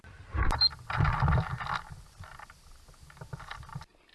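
Handling noise on an airsoft rifle's scope camera: clothing and gear rustling against the gun, with irregular knocks and low thumps and one sharp click under a second in. It cuts off abruptly near the end.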